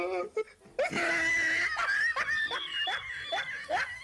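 High-pitched laughter: a short shrill cry about a second in, then a rapid run of rising laughs at about three a second.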